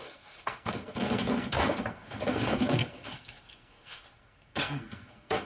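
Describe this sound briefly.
Rustling and clattering of scrap parts being handled and set down on a workbench.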